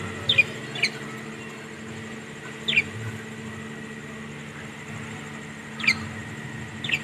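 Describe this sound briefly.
Budgerigars in an aviary giving short, sharp chirps that drop in pitch.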